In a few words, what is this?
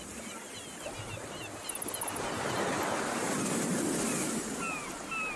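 ocean waves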